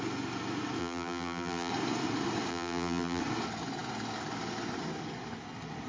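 Small 12 hp petrol engine of a homemade balloon-tyred swamp buggy running steadily as the buggy drives through shallow water. It grows louder about one and a half seconds in and eases off near the end.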